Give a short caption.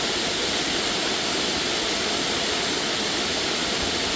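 DeCew Falls waterfall pouring, a steady, unbroken rush of falling water.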